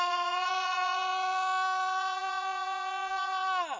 Speech > Solo speech
VOXScrm-Blue Snowball Microphone, CU Scream, Long Nicholas Judy TDC
A long scream.
Blue-brand, Blue-Snowball, long, male, scream